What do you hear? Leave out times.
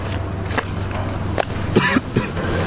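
Playing cards slapped and snapped down onto a table during a card game: a string of short, sharp clicks at irregular intervals over a steady low hum.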